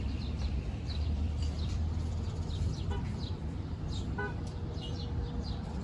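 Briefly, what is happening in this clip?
Outdoor background: a steady low rumble, with small birds chirping now and then.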